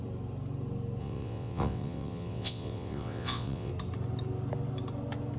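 Sharp metal clicks and clinks from a ratchet and socket being handled and fitted up against a car's underbody, over a steady low hum.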